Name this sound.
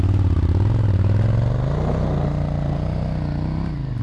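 motorcycle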